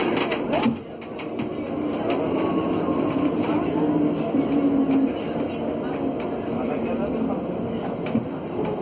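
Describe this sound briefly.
Alstom Aptis battery-electric bus heard from inside the cabin while driving.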